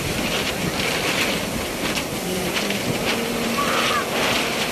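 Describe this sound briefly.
Surf breaking and washing up the beach under heavy wind buffeting on the microphone, a steady rumbling rush with no pauses.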